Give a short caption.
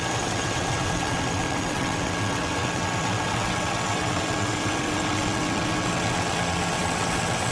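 CSX diesel locomotive's wheels slipping and spinning on the rail: steel grinding on steel in a steady, loud screech with high ringing tones, over the locomotive's engine working hard. The slip means the wheels have lost traction under load.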